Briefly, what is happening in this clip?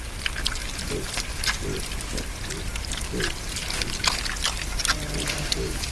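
Wild boars, a sow and her striped piglets, giving short low grunts as they root and feed, among many small clicks and crunches from the ground.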